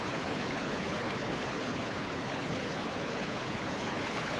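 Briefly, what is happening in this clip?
Fast mountain river rushing and splashing over rocks and boulders: a steady roar of white water.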